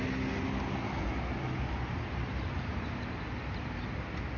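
Steady rumble of city street traffic, cars running along the avenue, with a faint engine hum in the first second or so.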